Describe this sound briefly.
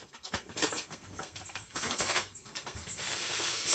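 Crinkly plastic packaging rustling and crackling as it is handled and opened, with many quick clicks.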